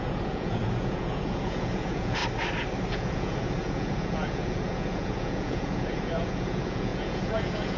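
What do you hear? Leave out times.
Jeep Wrangler engine running steadily at low revs while crawling over rocks.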